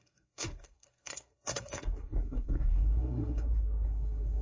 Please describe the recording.
Sound effects > Vehicles
Key Ignition
Key turning twice and starting the engine; Keys rattling and turning, starter motor running, engine revving up. Recorded on the Samsung Galaxy Z Flip 3. Minor noise reduction has been applied in Audacity. The car used is a 2006 Mazda 6A.
vehicle, ignition, car, start, key-ignition, engine, car-interior